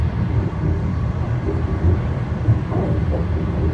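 Steady low rumble of a CR200J push-pull train running at speed, heard from inside the passenger carriage.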